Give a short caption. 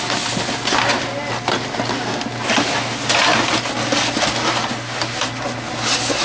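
Cardboard box and moulded packaging tray rustling and knocking as a plastic-shelled humanoid robot is handled and lifted out, with many scattered sharp clicks and bumps.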